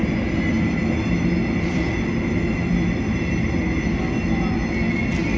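Airport apron noise: a steady jet turbine whine with several high tones over a constant low rumble.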